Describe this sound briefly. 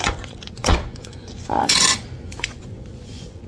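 Metal scissors snipping and scraping at the packing tape on a cardboard shipping box, with scattered small clicks and rustles.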